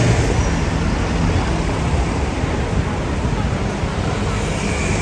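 Steady outdoor city ambience: a low rumble of road traffic.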